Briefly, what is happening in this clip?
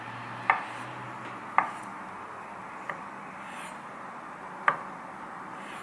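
Chef's knife slicing avocado on a wooden cutting board.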